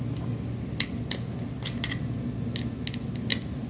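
A small Phillips screwdriver clicking against the screws and plastic rear frame of an LG G3 as the screws are backed out: about eight sharp, irregular ticks over a low steady hum.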